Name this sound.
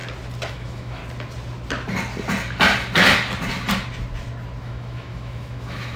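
knock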